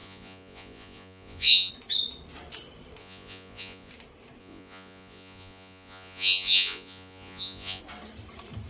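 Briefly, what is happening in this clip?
Senegal parrot gnawing a coconut shell with its beak.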